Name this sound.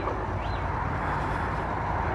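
bird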